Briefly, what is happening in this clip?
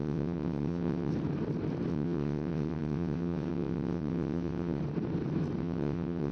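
Boeing 737 landing rollout heard from the cabin over the wing: a loud, steady roar of the engines, the airflow and the wheels on the runway.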